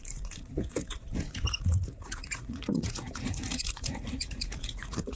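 Irregular slaps, knocks and taps of a small, freshly landed mahi-mahi thrashing on the line against the angler's hand and the jet ski, mixed with handling noise. The sound cuts off suddenly near the end.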